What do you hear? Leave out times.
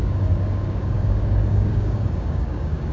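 Car engine and road rumble heard from inside the cabin.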